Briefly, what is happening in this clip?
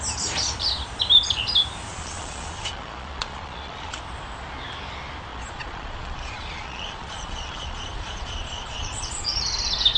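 Small birds chirping and whistling on and off, with short bursts of calls that come in several bunches, over a steady low rumble.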